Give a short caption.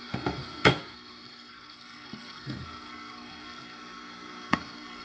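Electric ice cream maker's motor running steadily, turning the dasher.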